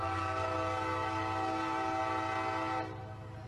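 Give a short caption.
CSX diesel locomotive sounding its multi-tone air horn for the grade crossing.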